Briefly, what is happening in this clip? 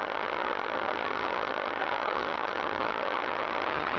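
Heavy wind buffeting on the microphone of a camera riding on a Freewing 737-800 RC model jet as it flies its approach in strong wind. The noise is a rough, crackling rush with several gusty surges, over a faint steady tone from the jet's electric ducted fans.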